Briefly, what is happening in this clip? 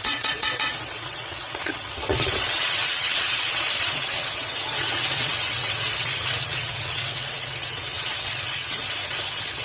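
Onions and garlic paste frying in hot oil in an aluminium karahi, sizzling steadily.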